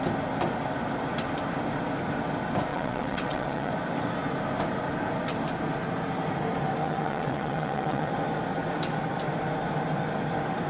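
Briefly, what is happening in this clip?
Ward 2DB turret lathe running, with a steady machine hum.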